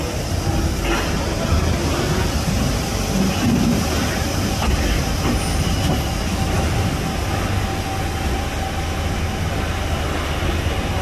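London Underground 1992 Stock tube train running into the platform and slowing to a stop, with steady wheel-on-rail rumble. A steady whine comes in about three and a half seconds in, and a couple of sharp knocks follow.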